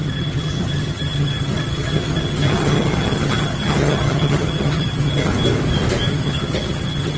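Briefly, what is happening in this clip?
Steady low rumble of road traffic.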